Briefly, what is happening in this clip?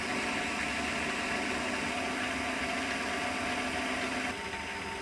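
Mini lathe running steadily while a reamer in the tailstock chuck cuts into a part held in the ER collet.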